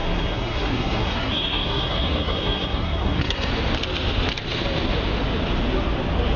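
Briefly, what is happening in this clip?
Renovation work noise in a large sports hall.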